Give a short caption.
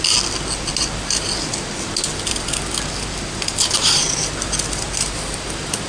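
Small scissors snipping by hand through stamped card, a faint, irregular run of short snips with brief pauses between cuts.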